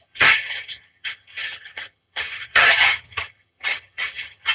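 Handling noises while cleaning gear is picked up: one sharp clack about half a second in, then a run of short scratchy rustles, like a paper towel being crumpled.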